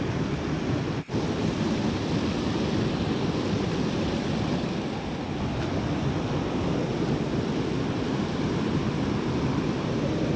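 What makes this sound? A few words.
rushing water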